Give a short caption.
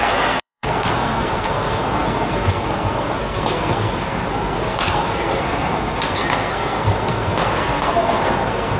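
Badminton rally.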